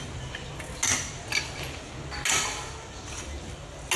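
Sharp metallic clanks from a steel drill pipe and pipe wrench at a hand-operated soil-test boring rig: three loud clanks about a second and a half apart, with a softer one after the first.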